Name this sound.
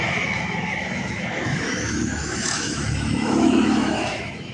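road traffic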